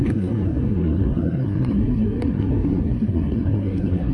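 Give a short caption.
Airbus A321-200's twin jet engines heard from inside the cabin.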